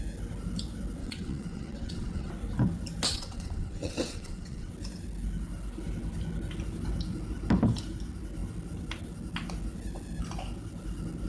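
Metal spoon clinking and tapping against a small ceramic cup as it is dipped and scraped, with scattered light clicks and a few louder knocks, about two and a half seconds in and again about seven and a half seconds in, over steady background noise.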